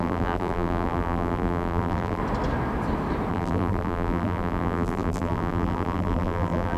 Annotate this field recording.
V chrámu sv. Bartoloměje, na věži a na náměstí.